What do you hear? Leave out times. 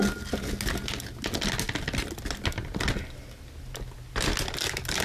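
Crinkling of a plastic Flamin' Hot Cheetos Puffs snack bag being tipped and shaken as the puffs are poured into a glass bowl.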